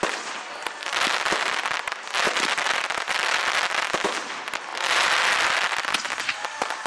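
Fireworks display going off: irregular bangs and pops from shells bursting, with crackling noise between them.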